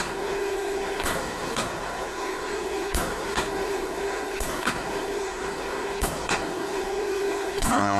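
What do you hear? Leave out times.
TIG welder striking short spot tacks on a stainless steel bolt and washer at 160 amps without filler. There are sharp cracks as the arc starts, three of them with a brief buzz, over a steady hum.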